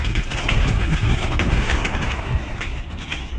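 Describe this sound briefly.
Homing pigeons cooing at the loft, with wing flaps as birds take off from the landing board.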